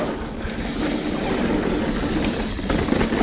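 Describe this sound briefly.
Mountain bike rolling fast over a hard-packed dirt singletrack: a steady rumble of knobby tyres on the trail, with frequent clicks, knocks and rattles from the bike over bumps.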